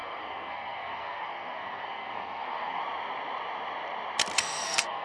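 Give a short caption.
Steady hiss of noise.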